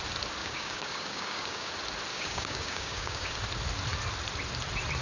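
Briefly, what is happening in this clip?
Silkworm pupae deep-frying in hot oil: a steady sizzle with scattered sharp pops.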